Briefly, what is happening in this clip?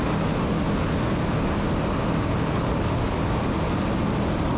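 Honda Rebel 500's parallel-twin engine running at a steady highway cruise, under heavy wind rush over the microphone. The sound holds even, with no shifts or changes in throttle.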